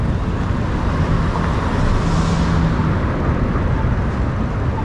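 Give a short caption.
City street traffic heard over steady rumbling wind on a moving microphone.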